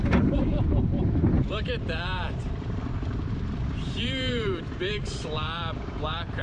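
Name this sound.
wind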